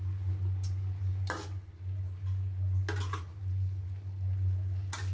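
Metal spatula scraping and clanking against a steel wok while stir-frying vegetables, three strong strokes about two seconds apart, over a steady low hum.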